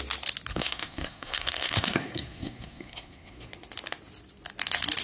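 Foil wrapper of a 2011-12 Pinnacle hockey card pack being torn open and crinkled: sharp crackling in several short spells.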